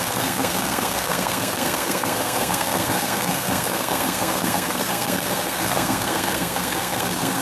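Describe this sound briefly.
Steady rain, a faint even hiss.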